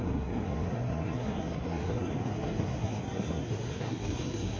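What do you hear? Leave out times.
Double-deck Trenord electric commuter train approaching through the tunnel and running into an underground station.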